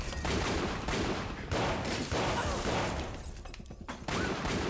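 A burst of pistol gunfire, about six shots spread unevenly over a few seconds. Each shot trails off in a long crash of breaking glass from a kitchen counter being shot up.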